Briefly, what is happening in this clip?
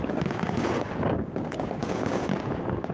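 Aerial fireworks display.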